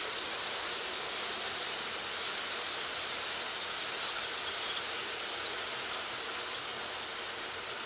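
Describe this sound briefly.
Model coal train of hopper cars rolling along the layout track.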